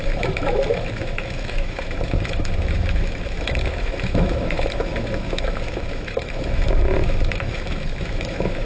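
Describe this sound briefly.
Underwater sound picked up through a GoPro's waterproof housing while diving: a muffled low rumble of moving water with scattered faint clicks.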